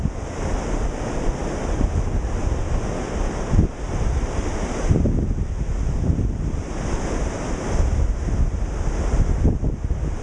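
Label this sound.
ocean waves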